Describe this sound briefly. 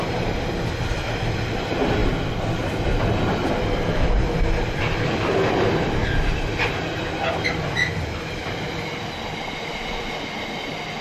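Freight train wagons rolling past with a continuous rumble and repeated clicks of wheels over rail joints, with a faint, steady high wheel squeal.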